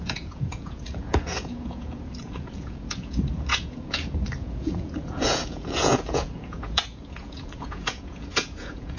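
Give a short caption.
Close-up mouth sounds of a person eating spicy braised carp: chewing, sucking the flesh off the bones and biting, with frequent sharp clicks and smacks.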